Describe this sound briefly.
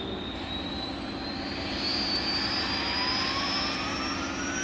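Fuji-Bell 204B-2 helicopter's Lycoming T53 turboshaft engine starting.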